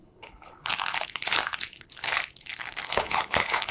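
Clear plastic bag crinkling loudly as it is handled, with a couple of light clicks before the crinkling starts about a second in.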